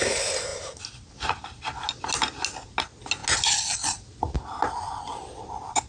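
Wooden chopsticks being picked up and handled, giving a series of sharp clicks and taps against each other and the wooden tabletop.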